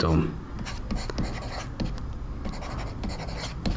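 Pen-stylus scratching on a writing tablet in short, quick strokes as handwriting is written. The tail of a spoken word sounds at the very start.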